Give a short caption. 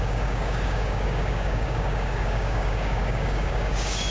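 Steady engine and road noise inside the cab of a large truck or bus.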